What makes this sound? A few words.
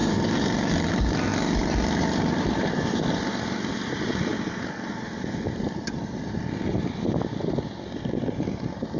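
motorcycle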